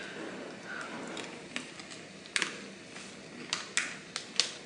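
A few light, sharp clicks and taps at uneven intervals over faint room tone.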